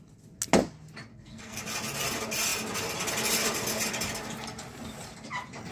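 Hyundai HD72 truck's diesel engine idling, heard close to its tailpipe: a steady low hum under exhaust hiss that swells and then eases a little. A sharp click about half a second in.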